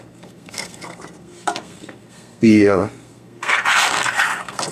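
Small parts from a disassembled CD player being handled: a few light clicks, then about a second of rubbing and scraping near the end.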